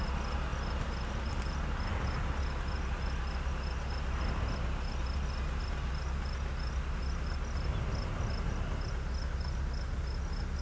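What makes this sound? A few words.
insect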